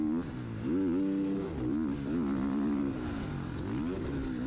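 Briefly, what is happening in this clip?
Engine of a KTM SX-F four-stroke single-cylinder motocross bike under hard riding. Its pitch sweeps up and falls back over and over as the throttle is opened and closed around the track.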